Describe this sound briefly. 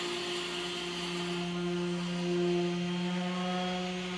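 Random orbital sander running steadily with an even hum as it sands a metal tank with fine 3,000-grit paper.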